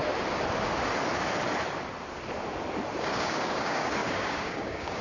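Sea surf breaking on a beach, a steady rushing noise that swells twice and falls away between, with wind buffeting the microphone.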